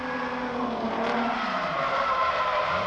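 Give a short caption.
A drift car's engine revving hard, its pitch climbing and falling again and again through the slides, over a steady hiss of tyre squeal from the sliding rear tyres.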